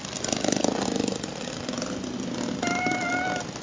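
Small rechargeable toys running on a hard floor, with a rapid buzzing rattle. About three seconds in, a short steady high tone sounds for under a second.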